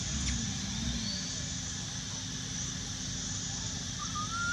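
Steady outdoor background hiss and low hum, with a short rising whistle-like animal call about four seconds in.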